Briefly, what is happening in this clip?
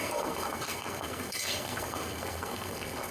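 Chicken curry bubbling and sizzling in a metal pan while it is stirred with a metal spatula.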